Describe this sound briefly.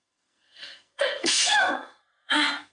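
A person sneezing.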